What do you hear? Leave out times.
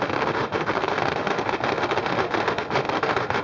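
1977 Top Fuel dragster's supercharged V8 running steadily at a static warm-up, extremely loud.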